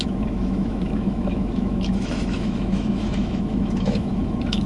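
Steady low hum of a car idling, heard from inside the cabin. A few faint clicks of chewing come over it.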